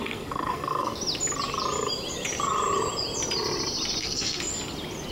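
Fallow deer bucks fighting in the rut: scattered sharp knocks and clatters, typical of antlers clashing, among a string of short repeated calls about twice a second.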